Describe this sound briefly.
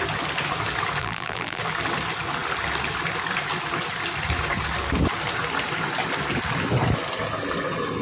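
Curry of leafy greens simmering and bubbling in an aluminium pot on a gas stove: a steady liquid hiss and bubbling.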